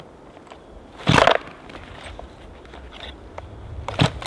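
Stihl 260 chainsaw's recoil starter cord pulled twice, two short ripping pulls, the first about a second in and the louder, the second near the end.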